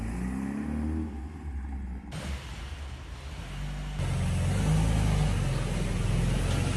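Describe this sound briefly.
Air-cooled Volkswagen Beetle flat-four engines, a 2332 cc Type 1 and a 2.7 L Type 4, running through Vintage Speed aftermarket exhausts, heard in several short clips.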